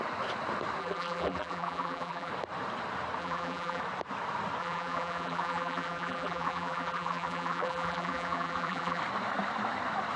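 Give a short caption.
Water flowing steadily along a narrow stone channel, an even rushing.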